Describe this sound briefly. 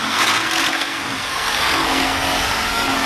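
Corded reciprocating saw (Sawzall) cutting through a car's steel front cross member: a loud, rasping motor-driven blade sawing metal.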